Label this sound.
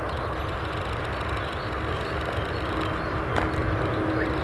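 ambient noise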